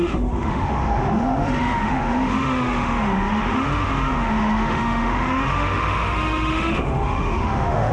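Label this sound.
car engine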